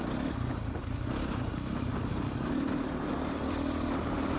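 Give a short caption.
2013 Honda CRF450R's single-cylinder four-stroke engine running on a dirt trail, heard from a helmet-mounted camera.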